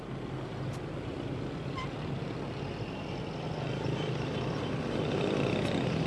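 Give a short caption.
Street traffic.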